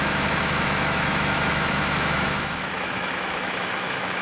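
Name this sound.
fire engine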